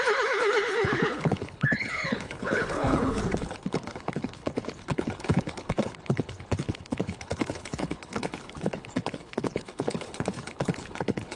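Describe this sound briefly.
A horse neighing.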